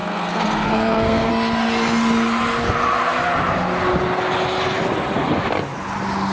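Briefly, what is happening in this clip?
Several cars passing a racetrack one after another under hard acceleration, engines climbing in revs and dropping in pitch at each upshift, several times over.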